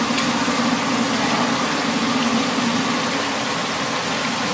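Hot oil sizzling steadily in a large iron wok as battered pieces deep-fry, with a metal skimmer stirring them and clinking faintly against the wok twice. A steady low hum runs underneath.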